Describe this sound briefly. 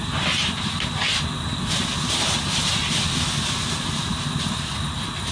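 A lidded pot boiling on a gas hob gives a steady low rumble.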